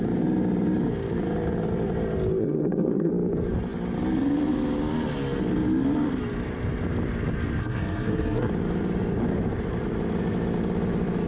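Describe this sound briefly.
Two-stroke dirt bike engine being ridden, its pitch rising and falling with the throttle.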